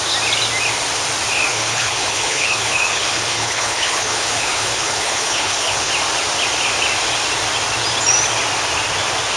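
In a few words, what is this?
ambience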